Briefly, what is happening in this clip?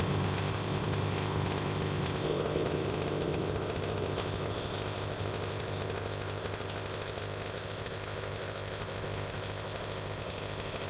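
Lindsay Model 25-HU air compressor running, driven by its air-cooled Wisconsin 12 HP engine at a steady rumble.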